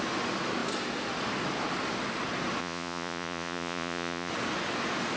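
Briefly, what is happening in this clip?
Steady, even machine noise of a running PP raffia split-film yarn extrusion line, with its winders spooling polypropylene tape onto bobbins.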